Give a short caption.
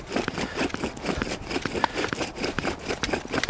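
Bow drill in use: a wooden spindle spun back and forth by a bow, grinding into a birch chaga fungus hearth in steady rhythmic strokes as the friction builds heat toward an ember.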